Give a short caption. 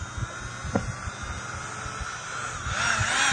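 Titan 12T brushed RC motor whining as it spins on its ESC, its pitch rising and falling as the throttle is worked.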